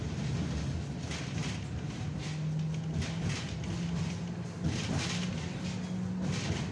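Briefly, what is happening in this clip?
A KTM tram running along its track, heard from inside the car.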